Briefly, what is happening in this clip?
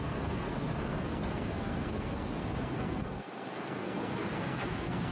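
Matador ME210LC-1 crawler excavator's diesel engine and hydraulics running steadily while it digs soil.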